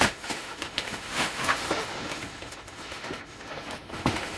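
Paper wrapping and a plastic mailer rustling and crinkling as a package is unwrapped by hand, with irregular crackles throughout.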